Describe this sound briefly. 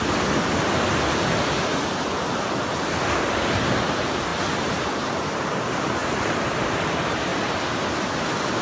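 Small freshwater waves on Lake Michigan breaking and washing up a sandy beach.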